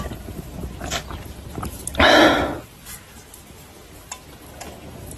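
A person sipping from a metal camping mug, with faint small mouth and swallowing sounds. About one and a half seconds in comes one short, louder breathy sound.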